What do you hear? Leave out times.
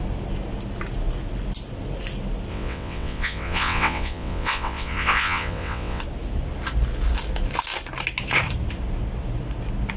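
Thin metal prying pick sliding and clicking along the glued edge of a Redmi Note 8's glass back cover as it is worked open, with scattered sharp clicks and short scrapes.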